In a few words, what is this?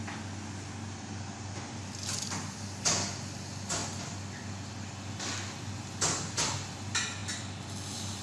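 pans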